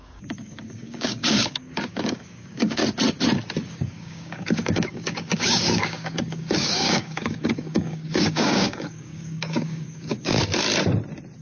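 Small cordless driver whirring in repeated short bursts as it backs screws out of the aluminium hinges of a pontoon boat seat's live-well lid, stopping shortly before the end.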